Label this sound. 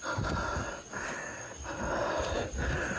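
breathing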